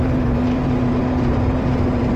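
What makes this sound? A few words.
bus engine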